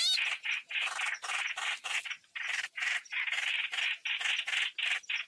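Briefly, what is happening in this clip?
Red-whiskered bulbuls calling in a fight: a dense, continuous run of harsh chattering and quick warbling notes, broken only by a couple of brief pauses.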